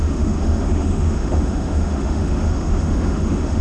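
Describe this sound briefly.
A 2018 Dacia Duster driving slowly off-road.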